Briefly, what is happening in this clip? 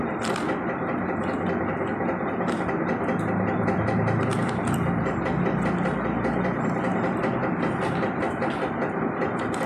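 Plastic windmill cube puzzle being turned by hand, its layers clicking and clacking irregularly over a steady background hum.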